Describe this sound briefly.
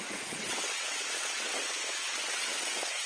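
Archibald Fountain's water jets spraying and splashing into the basin: a steady rush of falling water.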